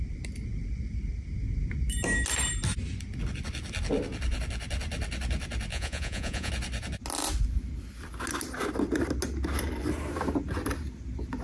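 A thin metal rod snipped with hand cutters about one and a half seconds in, sharp metallic clicks with a brief ring, then a needle file scraping steadily on the rod's end for several seconds. A louder knock follows, then scattered small clicks.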